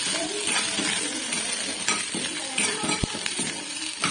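Cut okra sizzling in hot oil in a stainless steel kadai while a steel spoon stirs it, scraping repeatedly against the pan.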